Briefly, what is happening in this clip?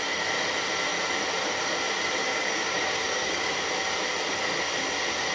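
Harrison 140 metal lathe running under cut, its turning tool taking a cut on a half-inch silver steel bar.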